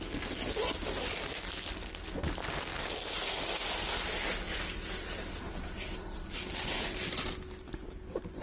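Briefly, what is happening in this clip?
Plastic shrink-wrap being torn open and crumpled off a board game box.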